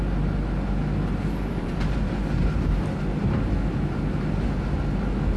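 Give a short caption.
Steady low background rumble with a faint hum, and a few faint ticks.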